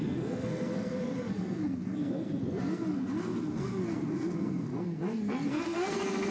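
Superbike engines being revved: a held rev about half a second in that falls away, then a run of quick throttle blips rising and falling about twice a second, and another held rev near the end, over a steady idle.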